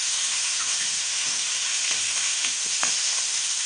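Chopped tomatoes and onions sizzling in hot ghee in a metal kadhai: a steady frying hiss, with a few light clinks of a steel ladle as it stirs against the pan.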